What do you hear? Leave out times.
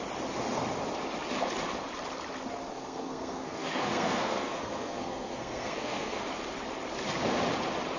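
Ocean surf.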